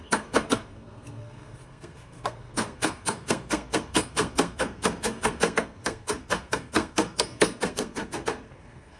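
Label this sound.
slide hammer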